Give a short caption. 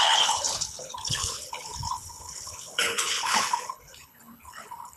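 Tap water splashing over steel pots and dishes as they are washed by hand, with the clatter of the dishes being handled.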